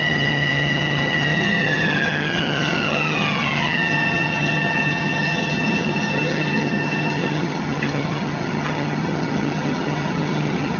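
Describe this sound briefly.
Long Island Rail Road M7 electric train coming to a stop.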